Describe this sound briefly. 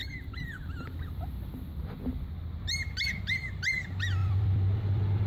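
Tibalier puppy (Tibetan spaniel × Cavalier King Charles spaniel) whimpering in short, high-pitched cries.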